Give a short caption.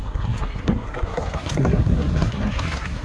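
Kayak paddles dipping and splashing in lake water in uneven strokes, over a low rumble of wind on the microphone.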